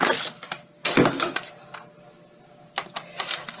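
A few light clicks and taps of hands handling papercraft tools and pieces on a desk, with one sharper knock about a second in and a short cluster of clicks near the end.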